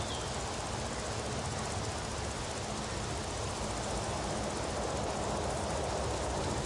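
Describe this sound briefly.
Outdoor meadow ambience.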